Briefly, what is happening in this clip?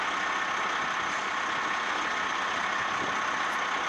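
Firefighting hoses spraying water at full flow, a loud steady rush, over a running engine with a steady pump-like whine.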